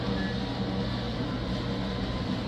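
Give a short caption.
Steady rumble and whir of three-rail toy trains running on a large layout, with faint held hum tones.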